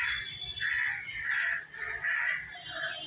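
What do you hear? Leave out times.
A crow cawing repeatedly.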